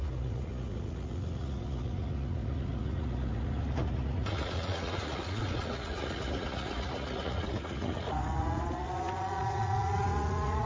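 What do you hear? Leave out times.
1926 REO fire engine's engine running as the truck drives off, rising in pitch as it speeds up in gear.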